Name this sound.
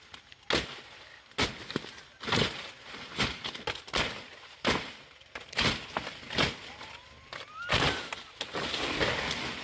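machete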